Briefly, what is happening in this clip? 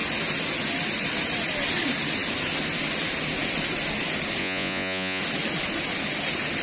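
Steady rushing of flowing water in an irrigation channel, an even, unbroken noise with a thin high whine held constant above it.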